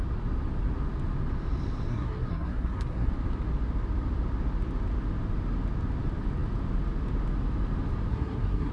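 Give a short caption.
Mercedes 190D's 2.5-litre OM602 five-cylinder turbodiesel running steadily while driving at an even speed, heard from inside the cabin together with the low rumble of tyres on the road.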